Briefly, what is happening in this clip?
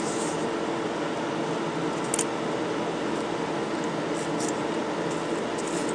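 Small pieces of metal jewellery faintly clicking against each other as fingers sort through them in a small jewellery case, over a steady background hum.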